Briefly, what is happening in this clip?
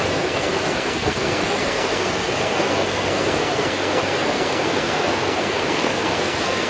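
Ocean surf breaking on the beach, heard as a steady, even wash.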